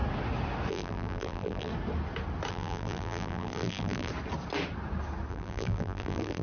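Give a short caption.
Cardboard being handled and worked: irregular rustles, scrapes and light taps, a few sharper clicks among them.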